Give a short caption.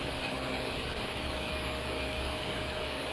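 Shark Navigator upright vacuum running steadily over a hardwood floor, a constant whine over its airflow noise, with a few brief clicks.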